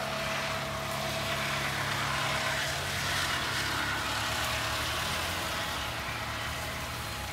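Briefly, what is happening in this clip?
An SUV's engine running as it drives slowly across rough grass past the listener.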